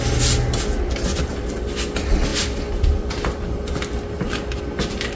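Hands pressing and patting a crumbly oat crumb base into a parchment-lined baking sheet. Faint, irregular rustling and scratching of the loose oats against the paper.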